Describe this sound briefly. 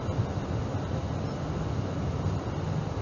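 Steady cabin noise inside an Airbus A319 airliner in flight: a constant rush of airflow and engine hum, with a few faint, steady high-pitched whines on top.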